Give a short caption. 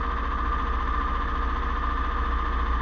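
Go-kart engines idling at a standstill: a steady, unchanging hum with a constant high whine over a low rumble.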